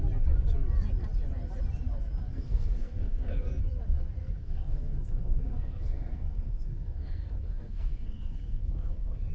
electric tram, kamakura, japan - ride